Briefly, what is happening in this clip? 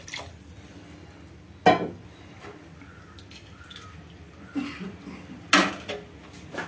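Metal spatula stirring a thin yogurt kadhi in a steel kadhai: liquid sloshing, with a few sharp clinks of metal striking the pan.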